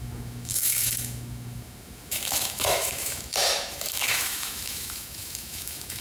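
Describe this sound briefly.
Hands squishing and kneading a sticky slime mixed with foam beads and sequins: wet clicks, pops and crunches at irregular intervals. It opens with two louder hissing rustles.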